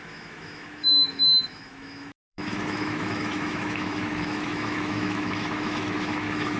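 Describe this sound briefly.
Induction cooktop touch controls beeping as the heat is turned down: one beep.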